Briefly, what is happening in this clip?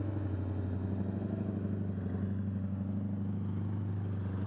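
Scania R620's 16-litre V8 diesel engine running steadily through loud exhaust pipes, a deep even drone.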